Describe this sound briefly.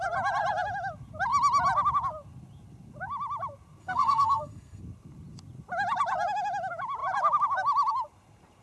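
Common loons calling in a run of quavering, laughing tremolo calls, one call after another, with two short pauses.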